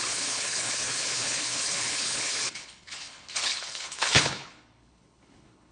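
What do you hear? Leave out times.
A plastic bottle cap clicked open amid light kitchen clatter.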